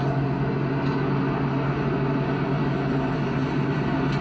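Steady drone of a coach travelling along a road, heard from inside the passenger cabin, with a low even hum and no changes. It is heard through a television's speaker.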